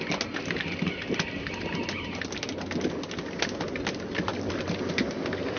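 Wind and sea noise around a small open boat, dotted with many irregular light clicks, over a steady low hum.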